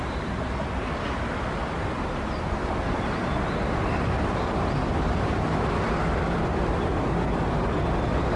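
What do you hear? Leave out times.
Diesel engine of a Tenryu Hamanako Railway TH2100 railcar running as the car pulls away down the line.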